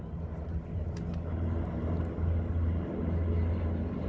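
Formation of four North American SNJ/T-6 Texans passing overhead, their Pratt & Whitney R-1340 nine-cylinder radial engines droning together and growing louder as the planes approach.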